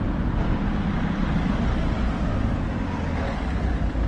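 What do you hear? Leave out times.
Car driving along: steady road and engine noise, mostly a low rumble, with some wind on the microphone.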